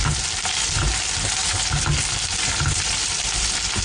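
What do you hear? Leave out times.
Sliced green capsicum and onions sizzling in hot oil in a nonstick frying pan, with a steady hiss. A spatula scrapes and taps against the pan again and again as the vegetables are stirred.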